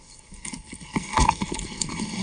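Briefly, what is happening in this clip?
Rams fighting.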